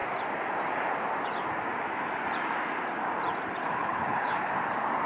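Jet engine roar of a Royal Air Maroc Boeing 737-800 (CFM56 engines) touching down and rolling out on the runway, a steady noise that swells slightly as it goes on. A few short bird chirps sound over it.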